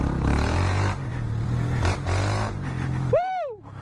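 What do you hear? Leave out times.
A 160 cc single-cylinder motorcycle engine working hard under load, its revs rising and falling as the tyres sink and slide in deep loose sand.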